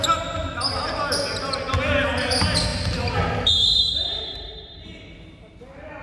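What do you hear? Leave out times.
Basketball bouncing on a hardwood court amid players' voices calling out in a large gym, during live game play.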